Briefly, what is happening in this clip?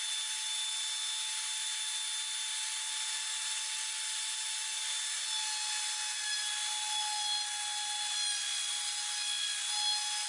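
Handheld high-speed rotary tool with a small bit cutting slots into a wood cylinder on a lathe: a steady high-pitched motor whine that wavers slightly in pitch, over the rasp of the bit in the wood.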